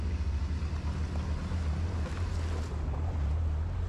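Ford Ranchero pickup driving on a dirt and gravel track: a steady low engine and road rumble with wind buffeting the microphone.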